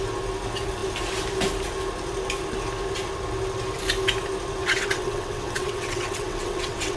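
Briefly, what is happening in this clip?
A steady hum with a held tone, under scattered light taps and clicks as a thin wooden veneer is handled and pressed against a heated bending iron.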